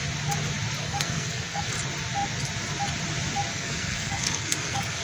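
Puppies suckling at their mother's teats, with soft scattered clicks and smacks over a steady hiss. A faint high peep repeats evenly, about once every half second or so.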